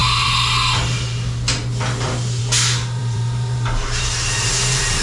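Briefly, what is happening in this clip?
CNC machining centre running with a steady hum while the spindle carrying a big end mill positions over an aluminum LS block.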